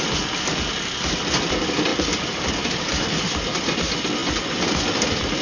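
Small electric motor of a homemade cardboard screw-press oil mill running steadily while pressing mustard seeds, a mechanical whirr with fast, uneven low thudding.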